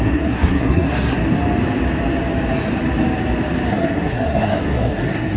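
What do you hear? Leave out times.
Yokohama Municipal Subway 3000R train's Mitsubishi IGBT-VVVF inverter and traction motors braking into a station, heard from inside the car: a motor whine falling steadily in pitch over the steady rumble of wheels on rail, slowly getting quieter.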